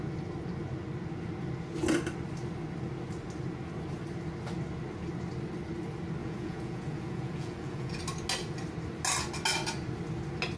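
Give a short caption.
A few sharp clinks of a utensil against a frying pan over a steady mechanical hum.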